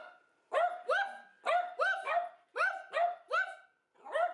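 Small dog barking over and over: short, high yaps in quick twos and threes, about two a second, with a short break near the end.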